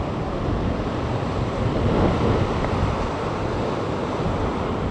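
Ocean surf washing against a sandstone rock ledge, with wind buffeting the microphone; a steady rushing noise without distinct strikes.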